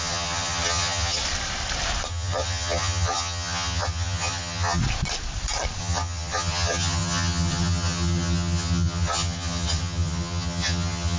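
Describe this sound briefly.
Pork pieces sizzling in a metal wok while a metal wok spatula stirs and turns them, with frequent sharp clinks and scrapes of the spatula against the pan.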